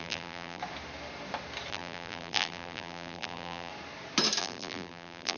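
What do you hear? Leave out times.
Workbench teardown sounds from a 6HP26 automatic transmission: scattered light clicks and knocks of tools and parts.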